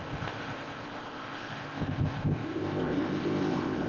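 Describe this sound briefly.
Outboard motor of a rigid inflatable boat running at speed with a steady drone.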